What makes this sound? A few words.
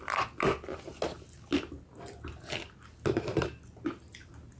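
chewing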